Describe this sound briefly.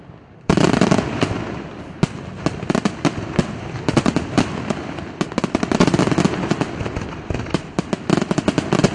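Aerial fireworks display: shells bursting with sharp bangs over a dense, continuous rattle of small pops.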